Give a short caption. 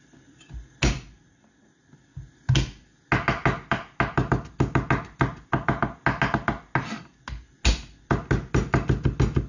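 Steel cleaver mincing garlic on a wooden chopping board.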